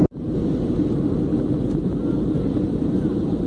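Steady jet airliner cabin rumble of engines and airflow inside a Boeing 737. About half a second in it cuts out abruptly and resumes as a slightly quieter steady rumble, heard while the aircraft descends.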